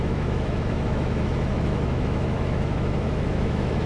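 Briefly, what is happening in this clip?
Kenworth W900L semi truck's diesel engine running steadily at highway speed, with hiss from the tyres on a wet road.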